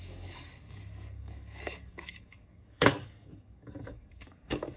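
Utility knife blade scraping and slicing through the seal label on a hard plastic tool case, then a loud sharp click about three seconds in, with a few lighter clicks and knocks.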